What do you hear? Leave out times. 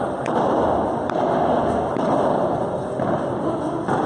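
A padel rally.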